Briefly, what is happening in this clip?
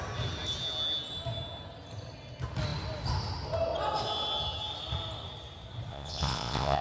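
Indoor volleyball rally in a large, echoing gymnasium: the ball being hit, sneakers squeaking briefly on the hardwood floor, and players' voices and calls.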